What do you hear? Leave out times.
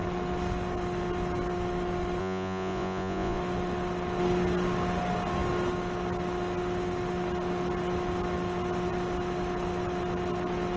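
An FPV model aircraft's motor and propeller running at a steady pitch under a rush of wind noise.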